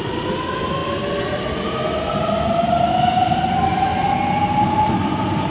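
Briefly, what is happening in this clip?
Sydney Trains M-set (Millennium) double-deck electric train pulling away from the platform. Its traction motors whine in a steadily rising pitch as it accelerates, over a growing rumble of wheels on track.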